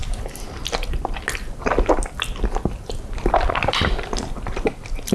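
Chewing a mouthful of soft, sauced sliced wheat noodles, picked up close: a scatter of small, wet mouth clicks and smacks.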